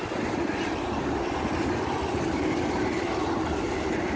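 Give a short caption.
Long freight train of low-floor wagons carrying lorry trailers passing close by, its wheels running steadily on the rails.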